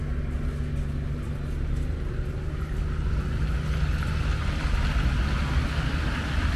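City traffic on a wet street: a steady low rumble of passing cars, with tyre hiss on the wet asphalt growing louder from about three and a half seconds in as cars go by.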